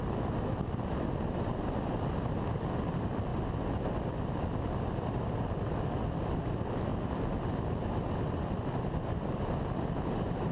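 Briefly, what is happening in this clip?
Titan Tornado II light aircraft's engine and propeller running steadily in flight, heard from a wing-mounted GoPro with a dense rush of air over the microphone. A thin, steady high whine sits above the noise.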